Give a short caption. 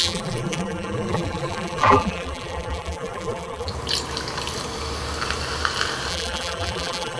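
A soft drink can's pull tab cracked open with a sharp hiss.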